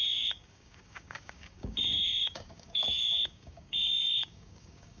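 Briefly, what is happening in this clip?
Wheelock AS fire alarm horn sounding the temporal-3 evacuation pattern.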